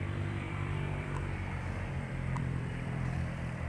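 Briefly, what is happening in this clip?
Motorcycle engine running steadily while riding, with wind noise over it.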